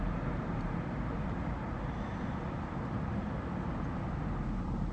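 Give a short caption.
Steady low rumble of background noise with a fainter hiss above it, unchanging throughout; no distinct gnawing strokes stand out.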